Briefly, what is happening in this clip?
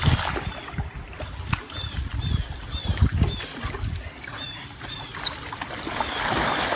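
Pool water splashing and sloshing as a dog paddles and a foam float is pushed through the water.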